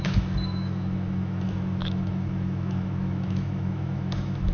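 A few faint computer mouse clicks, spread irregularly, over a steady low hum.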